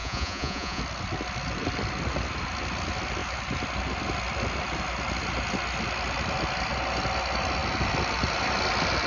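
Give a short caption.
Straight-piped six-cylinder turbo diesel of a Ford 8240 tractor working under load while pulling a four-furrow plough, with a faint turbo whistle.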